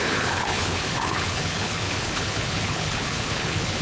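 A few faint soft clicks and handling sounds as the lid of a plastic wafer carrier is lifted off and a silicon wafer taken out, over low room tone.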